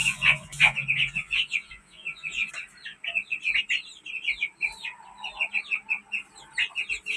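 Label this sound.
chicken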